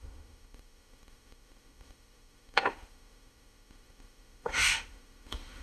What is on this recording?
Sound effects > Objects / House appliances
A pawn being picked up and sliding one place across a wooden chessboard.